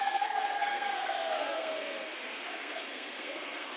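Stream water rushing steadily over rocks at a waterfall, with several voices shouting a long drawn-out call together over the first two seconds before it trails off.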